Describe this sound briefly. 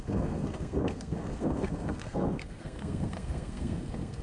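Hoofbeats of horses moving along a dirt track, irregular knocks over a heavy low rumble of wind on the microphone.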